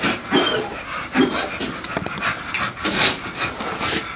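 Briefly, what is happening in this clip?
An American Bully dog panting, with scuffing and shuffling as it moves about on a concrete floor strewn with wood shavings.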